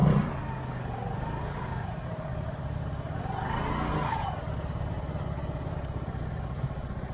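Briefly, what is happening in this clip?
A motor vehicle running on the road: a steady low rumble, with an engine tone that rises and falls a few times.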